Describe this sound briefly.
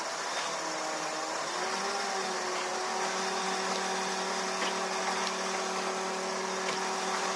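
Truck-mounted ladder lift running: engine and hydraulic winch whine as the platform travels along the boom.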